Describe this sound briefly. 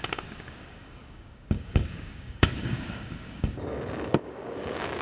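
Fireworks display heard close to the launch site.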